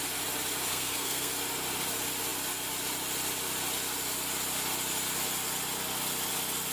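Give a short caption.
Small gasoline engine of a homemade band sawmill running steadily at speed, driving the band blade.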